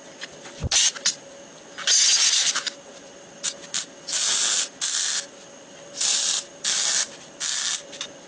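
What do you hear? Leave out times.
MIG welder laying a series of short welds and tacks on steel tube.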